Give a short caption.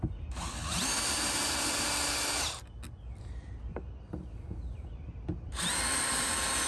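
Cordless brushless drill/driver backing out the screws of an old RV door lock.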